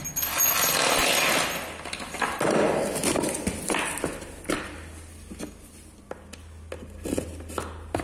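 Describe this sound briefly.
Nail-studded wooden boards scraping, knocking and clinking on a concrete floor: several long scrapes and many sharp clicks of metal and wood.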